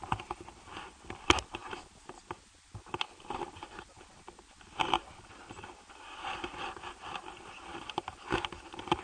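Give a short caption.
Wind buffeting an action camera's microphone in paraglider flight: a steady rush that swells and eases. Scattered clicks and knocks come from the camera and its mount being handled.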